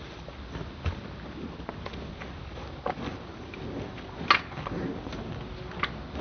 Burg-Reuland, Belgien - Herd of cows on a meadow
Eine größere Herde von Kühen auf einer Wiese. Der Klang ihrer Münder und des Atmens nahe den Mikrofonen. Nach der Hälfte der Aufnahme ist ein Fahrradfahrer zu hören, der auf der asphaltierten Wegstecke vorbeifährt.
Im Hintergrund Verkehrsgeräusche der Bundesstraße.
A larger herd of cows on a meadow. The sound of there mouthes and breathing nearby the microphons. After the middle of the recording the sound of a cyclist passing by on the asphalted bicycle trail.
Luxembourg